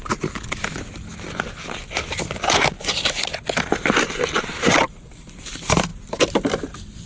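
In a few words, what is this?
rustling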